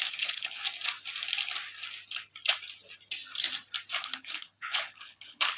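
A plastic snack packet crinkling and crackling as it is cut open with scissors and handled, in a run of short, irregular crackles.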